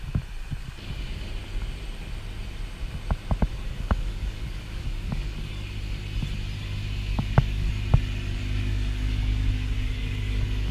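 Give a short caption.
Cat 329E tracked excavator's diesel engine idling with a steady low hum, with scattered clicks and knocks over it.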